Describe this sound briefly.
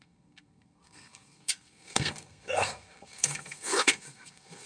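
A scattered run of light metal clinks and knocks, with some rustling, from handling parts around an open engine's timing chain.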